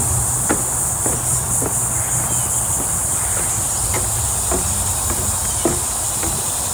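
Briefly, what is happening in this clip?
Steady high-pitched insect chorus with a fine pulsing buzz, over soft, fairly regular knocks of footsteps on a wooden boardwalk.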